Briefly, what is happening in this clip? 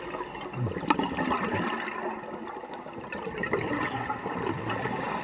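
Scuba diver breathing through a regulator underwater: exhaled bubbles gurgling, swelling and fading in slow breath cycles, with stretches of higher hiss between them.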